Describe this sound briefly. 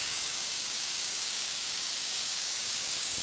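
Vapor (wet abrasive) blasting nozzle running with a loud, steady high hiss as the abrasive stream is blasted against a metal pedestal base.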